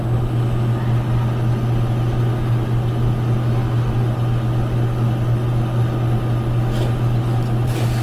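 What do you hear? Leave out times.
A steady low hum throughout.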